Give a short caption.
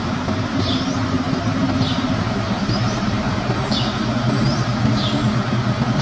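A diesel engine idling steadily.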